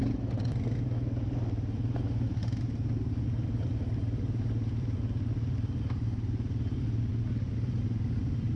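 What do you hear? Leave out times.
ATV engine running at a steady pace heard from the machine itself as it is ridden over a rough, muddy dirt trail, with knocks and rattles from the bumps.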